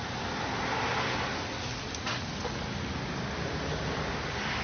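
Steady sizzling hiss from an open charcoal drum smoker as barbecue sauce and drippings hit the hot coals, with a couple of faint clicks about two seconds in.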